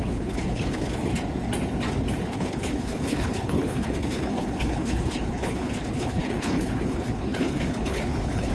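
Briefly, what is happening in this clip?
EMD GP7 diesel-electric locomotive running with a train under way, its engine's steady low drone mixed with the rumble of the rolling train and scattered clicks of wheels over the rail joints.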